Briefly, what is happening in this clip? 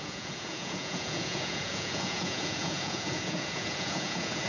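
CC201 diesel-electric locomotive hauling a passenger train through a station without stopping: loud engine, wheel and rail noise as it passes close by.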